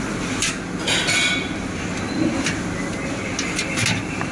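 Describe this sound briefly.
Scattered small clicks and clinks, with a brief scrape, as hands unclip and pull the old defrost heater element out from under a refrigerator's finned aluminium evaporator coil.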